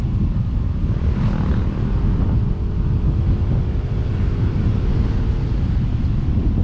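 Wind rushing over the microphone on a moving motorcycle, with a steady engine drone through most of the ride.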